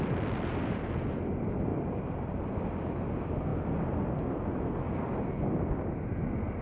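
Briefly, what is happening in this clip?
Steady wind rushing over the microphone of a camera on a moving bike, with low road rumble underneath.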